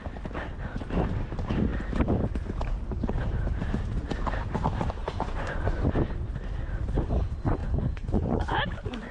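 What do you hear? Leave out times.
A horse's hoofbeats on a dirt and grass cross-country track, heard from the saddle with a low rumble of wind on the microphone.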